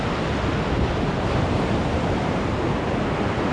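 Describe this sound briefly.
Ocean surf breaking close by, its foamy wash running up and back over wet sand in a continuous rush.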